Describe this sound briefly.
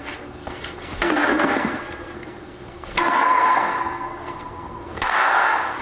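Rubber mallet striking a plastic seal installer, driving the double O-ring seal retainer into a Unibloc PD 602 pump's stainless housing.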